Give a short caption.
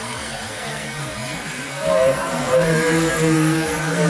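Electric 1:10 RC touring cars' brushless motors whining, the pitch rising and falling with the throttle.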